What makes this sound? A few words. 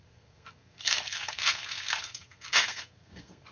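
packaging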